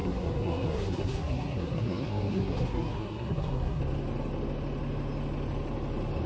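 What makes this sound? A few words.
bus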